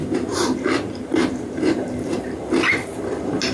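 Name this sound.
chewing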